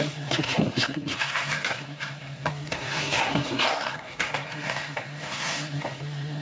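Scattered clicks, taps and rustles of a hand handling the camera up close, over a steady low hum.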